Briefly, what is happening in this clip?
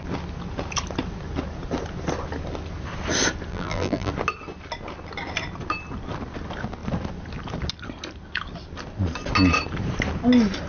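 Close-miked eating: chewing and biting meat off beef bones, with metal spoons clicking against ceramic soup bowls and short murmurs in between.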